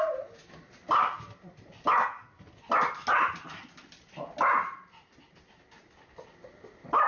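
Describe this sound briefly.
A Pomeranian barking over and over, about fifteen barks in uneven bunches.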